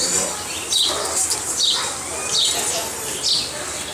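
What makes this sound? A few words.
bird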